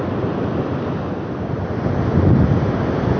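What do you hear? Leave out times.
Sea surf washing steadily onto a beach, with wind on the microphone.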